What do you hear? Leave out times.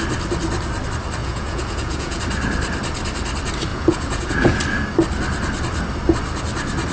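Coloured pencil shading on paper: a steady scratching of pencil strokes, with irregular sharp ticks scattered through it.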